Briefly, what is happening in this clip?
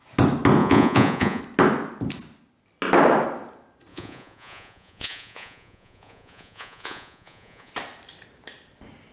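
Hammer striking a wood-handled chisel in rapid runs of sharp blows with short pauses between. The chisel is knocking apart a wooden casting mould from around a cured epoxy-resin block.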